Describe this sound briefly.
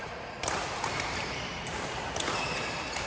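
Badminton rackets striking a shuttlecock during a rally.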